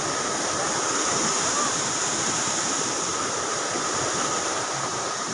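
Waterfall running, a steady, even rush of falling water.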